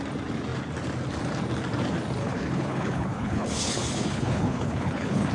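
Steady rumble of a running vehicle, with a short sharp hiss of air about three and a half seconds in.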